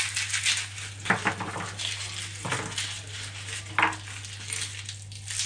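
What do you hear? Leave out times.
A garlic bulb being broken apart into cloves by hand on a plastic chopping board: dry papery skins crackling and rustling, with a few light knocks on the board.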